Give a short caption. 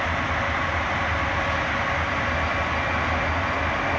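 Moscow Metro train running between stations, heard from inside the car: a steady rumble and hum.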